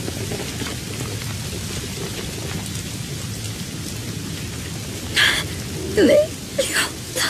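Steady hiss of heavy rain. In the last two and a half seconds several short, sharp sounds cut in over it, one of them falling in pitch.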